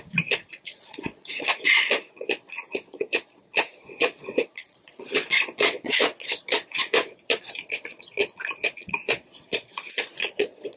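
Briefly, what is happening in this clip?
Close-miked chewing of chow mein noodles: quick runs of small clicks and smacks from the mouth, which pause briefly a couple of times.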